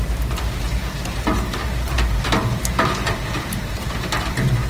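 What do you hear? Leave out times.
Light rain: scattered raindrops ticking irregularly as they fall, over a steady low rumble.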